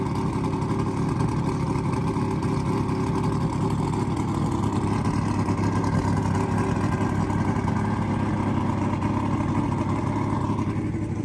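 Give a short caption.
1978 Mercury 115 Tower of Power inline-six two-stroke outboard running steadily on a test stand, its lower unit out of the water on a hose supply, freshly brought back to life with a new internal harness, fuel pump and rebuilt carburetors.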